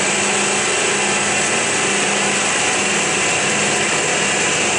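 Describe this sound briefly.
FMB Omega semi-automatic hydraulic band saw running and cutting through solid metal bar: a steady, loud machine noise with a thin high whine.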